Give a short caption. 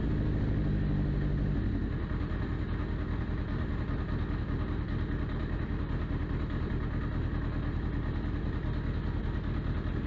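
1979 Honda CB750 DOHC's air-cooled inline-four engine idling steadily.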